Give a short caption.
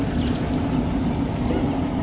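Steady low outdoor rumble with faint, scattered waterbird calls.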